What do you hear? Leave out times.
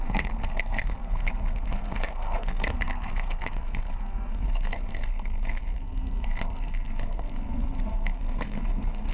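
Wind rushing over the microphone on a fast mountain-bike descent, with steady rattling and clicking from the bike over rough ground.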